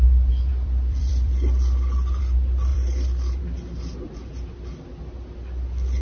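Double-edge safety razor with an ASCO blade scraping through lathered stubble on the upper lip: faint, scratchy strokes in a quick series, a quieter gap, then a few more near the end.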